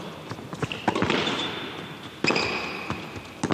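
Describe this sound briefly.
Tennis rally on an indoor hard court.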